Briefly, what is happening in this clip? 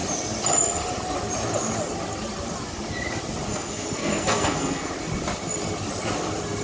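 Electric bumper cars with inflatable rubber rings driving around the rink: a steady rumble and whir.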